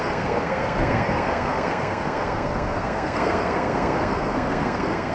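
Storm surf breaking against a concrete sea wall and washing up over the promenade: a continuous rush of churning water.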